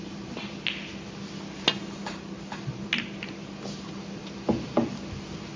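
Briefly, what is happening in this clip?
Sharp clicks of snooker balls: a few scattered single knocks.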